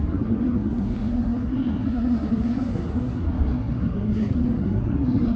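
Steady low rumble and constant hum inside a London Underground District line S7 Stock carriage.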